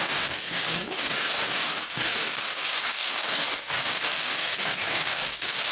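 Clear plastic packaging crinkling and rustling as it is handled and pulled off a new bag, with irregular surges and a few sharper crackles.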